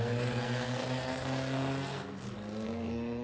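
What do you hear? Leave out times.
Volkswagen-engined tubular off-road buggies racing on a dirt track. The engines rev up and drop back several times as the cars accelerate, change gear and pass by.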